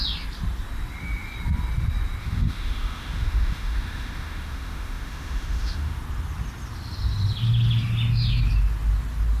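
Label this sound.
bird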